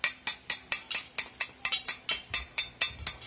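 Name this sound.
metal tapping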